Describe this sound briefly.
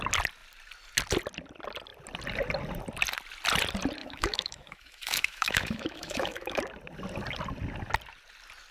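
A swimmer's arm strokes heard through an underwater camera housing.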